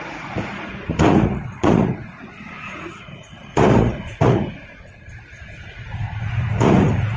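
Large curved fish knife chopping parrotfish into chunks on a thick wooden log chopping block: six sharp, heavy chops in three pairs, the two in each pair about half a second apart.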